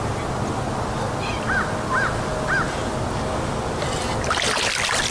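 A hooked bass thrashing and splashing at the surface beside the boat, in quick sharp splashes that grow louder over the last second or so. Earlier, three short high chirps come about half a second apart over faint background noise.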